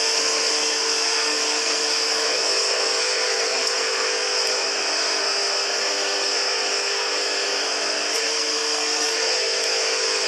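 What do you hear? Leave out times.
Small vacuum pump of a QS-2008 SMD vacuum pick-up station running with a steady hum and a high hiss.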